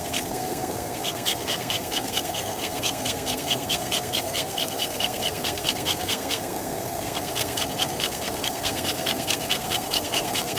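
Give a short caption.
Tonka bean being grated on a fine grater.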